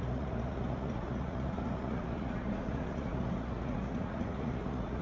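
Steady low rumble of an Intamin motorbike roller coaster train rolling slowly along its track, heard from on board.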